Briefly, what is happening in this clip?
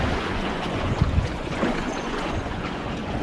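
Choppy sea slapping and splashing against a kayak's hull, with short splashes scattered throughout over a steady wash of water.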